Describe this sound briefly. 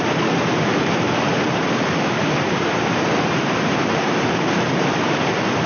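River water flowing, a steady, even rush that does not pause or change.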